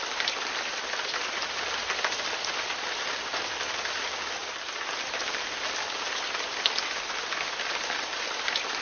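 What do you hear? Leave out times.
Heavy rain pouring steadily, with louder drop hits now and then.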